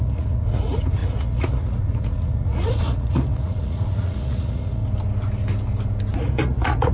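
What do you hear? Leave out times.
Steady low hum inside a train carriage, with the rustle and scrape of a backpack being handled and unzipped.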